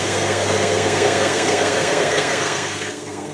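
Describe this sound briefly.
Hotpoint First Edition washing machine starting up with a sudden loud rush and a steady hum.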